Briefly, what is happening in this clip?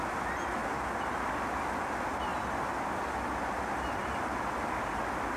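Steady outdoor background noise, an even rumble and hiss, with a few faint, brief high bird chirps.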